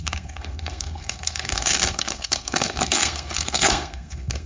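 A Topps trading-card pack's plastic wrapper crinkling in irregular bursts as gloved hands open it and handle it, loudest in the second half.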